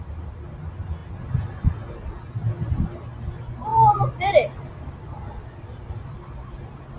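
Trampoline mat thumping under a few bounces about one and a half to three seconds in, then a short wordless vocal cry about halfway through as the jumper lands on hands and knees.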